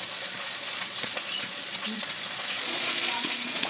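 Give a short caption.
Hot oil sizzling steadily as fish fries in an iron kadai, with light clicks of a metal spatula turning the pieces.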